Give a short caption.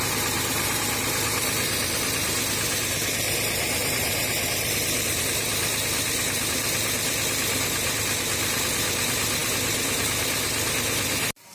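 Diesel engine of a parked intercity bus idling steadily close by, a loud even running noise with a constant low hum.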